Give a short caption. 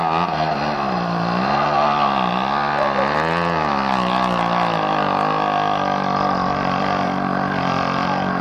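Motorized bicycle's 80cc two-stroke engine kit running under way through a bare-pipe exhaust.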